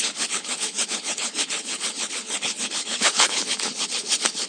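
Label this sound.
hand saw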